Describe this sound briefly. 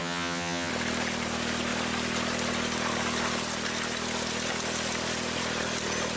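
Water rushing steadily through a mini highbanker's aluminium sluice runs, over the constant hum of an engine running at one speed.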